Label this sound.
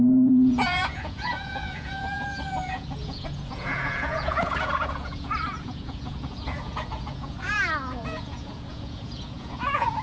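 parrot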